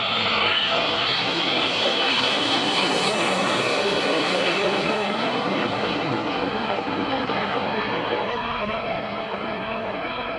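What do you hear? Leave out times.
A Boeing 777F freighter's two GE90 turbofan engines on landing approach.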